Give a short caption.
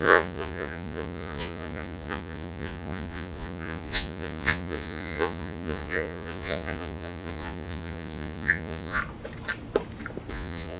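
Close-up mouth sounds of a person chewing and biting pan-fried tomato pancakes (tomato jeon): irregular short clicks and smacks over a low steady hum.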